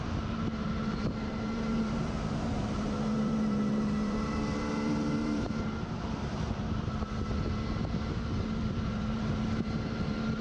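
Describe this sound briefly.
Suzuki GT750's water-cooled two-stroke three-cylinder engine running under way, heard from the rider's seat with wind noise on the microphone.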